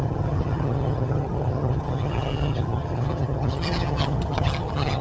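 Steady low rumble of wind on the microphone, with scratchy rustling handling noise starting about three and a half seconds in.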